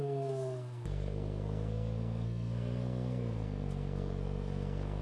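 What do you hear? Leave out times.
2023 Volkswagen Golf GTI's turbocharged 2.0-litre four-cylinder pulling under acceleration.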